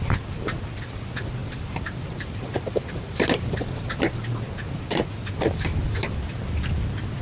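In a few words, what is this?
marker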